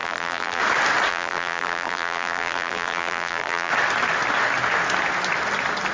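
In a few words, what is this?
applause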